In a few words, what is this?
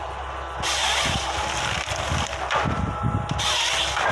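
harvester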